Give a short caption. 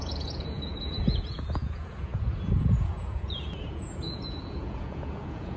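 Small birds chirping in the background.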